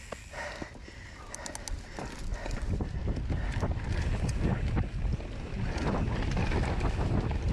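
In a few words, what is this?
wind noise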